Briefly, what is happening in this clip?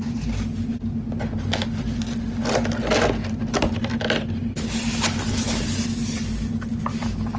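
Keyboard packaging being handled: foam and plastic wrap rustling and crinkling, with scattered taps and knocks against the box, over a steady low hum.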